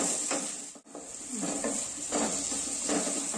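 Spatula stirring and scraping chopped yam and carrot through thick, sizzling masala in an enamel pot, in repeated strokes. The sound dips briefly about half a second in.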